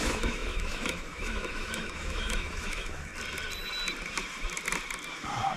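Fishing reel being cranked to retrieve a lure, a steady whirring with small clicks, over a low rumble on the microphone that fades out about three and a half seconds in.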